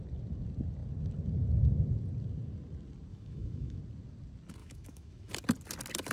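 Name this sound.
fish flopping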